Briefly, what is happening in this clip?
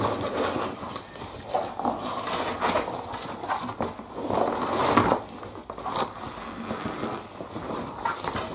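A rubber inner tube being pulled out of an old bicycle tire by gloved hands: irregular rubbing, scraping and crinkling of rubber against rubber.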